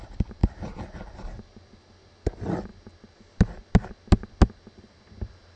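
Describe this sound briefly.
A computer mouse button clicking sharply about a dozen times at irregular intervals, as handwritten letters are drawn with the mouse one stroke at a time.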